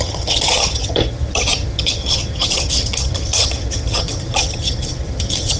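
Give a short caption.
Scissors snipping black paper in many short, irregular cuts.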